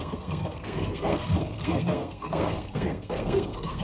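A kitchen sink being worked on by hand: a busy run of metallic clanks, rattles and ratchet-like clicks.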